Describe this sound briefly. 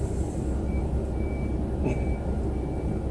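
Car idling at a standstill, heard from inside the cabin as a steady low rumble.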